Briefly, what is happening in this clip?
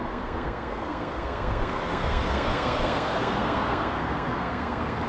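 Road traffic.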